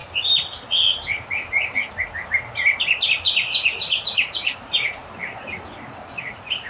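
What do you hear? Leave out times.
Backyard birds singing and chirping throughout, with rapid runs of repeated notes, over a steady high insect buzz.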